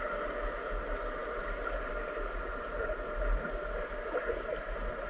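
Muffled water sloshing and gurgling with a faint steady hum underneath, and one sharp click near the end.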